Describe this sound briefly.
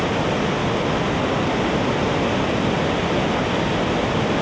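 Steady, even rushing of river water, unchanging throughout.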